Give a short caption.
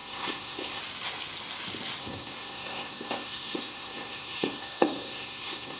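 Minced beef and chopped onions frying in oil in a metal pan, a steady sizzle, while a wooden spoon stirs and knocks against the pan.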